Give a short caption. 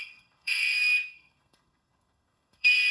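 Gentex Commander 3 fire alarm horn on its mechanical horn tone, sounding in the temporal-3 evacuation pattern.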